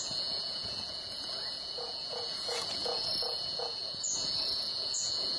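Night insects with a steady high-pitched trill. Three short, sharp higher chirps come near the start and twice near the end, and a quick run of about six low notes falls in the middle.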